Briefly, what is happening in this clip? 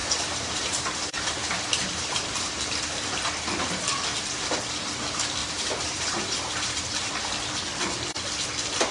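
Heavy rain falling steadily on a wet concrete surface, a dense patter of drops splashing into shallow standing water.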